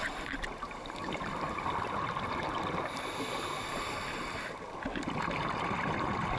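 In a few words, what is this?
scuba bubbles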